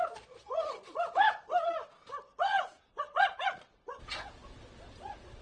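A rapid, excited run of short ape-like hoots from several voices, each call rising and falling in pitch. It breaks off about three and a half seconds in, leaving only a few faint hoots over a low steady hum.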